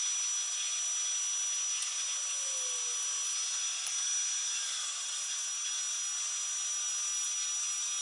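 Bandsaw running steadily as a thick knotty-pine board is fed through the blade, a constant hiss with a thin high whine over it.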